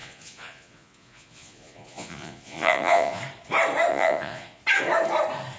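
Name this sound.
dog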